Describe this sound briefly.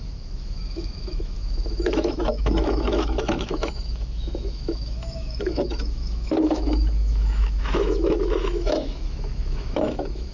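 Thin plastic bottle crackling and knocking in short bursts, again and again, as a hot soldering-iron tip is pushed through its wall to melt holes. Insects chirp steadily in the background.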